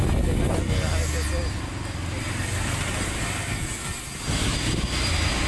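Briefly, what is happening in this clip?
Ride noise from a two-wheeler moving along a town street: a steady low engine and road rumble with wind on the microphone.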